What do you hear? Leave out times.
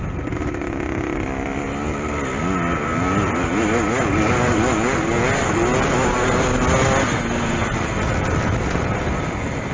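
Dirt bike engine at racing speed, heard from on board, its pitch rising and falling constantly with the throttle.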